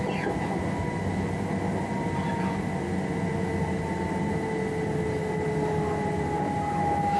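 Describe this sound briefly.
Class 357 electric train running over a steady rumble of wheels on rail, its traction motor whine falling slowly in pitch as the train slows.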